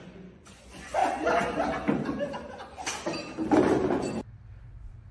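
Men laughing and talking over one another, with a sharp knock right at the start; the laughter stops about a second before the end.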